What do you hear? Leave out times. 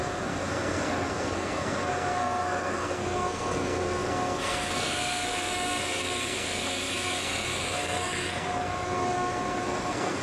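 Steady machine-shop machinery noise: a continuous mechanical drone with a low hum and steady whining tones.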